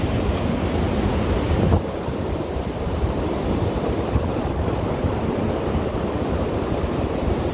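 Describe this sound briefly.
Wind blowing across a phone's microphone: a steady rushing noise heaviest in the low end.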